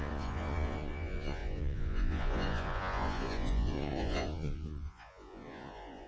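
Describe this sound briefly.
Irregular metallic clinks and knocks of hand tools and steel parts as a lowbed trailer's fittings are taken apart, over a steady low rumble.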